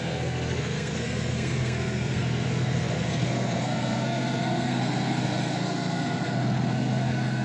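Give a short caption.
John Deere 5045 D tractor's three-cylinder diesel engine running steadily while the tractor pushes and levels soil with a front dozer blade.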